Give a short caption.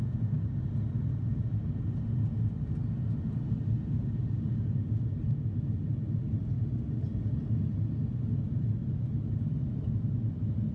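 Steady low rumble of an Airbus A340-300's four CFM56-5C4 turbofans and rushing air, heard inside the economy cabin during the climb after take-off.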